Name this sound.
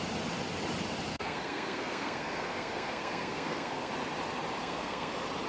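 waterfall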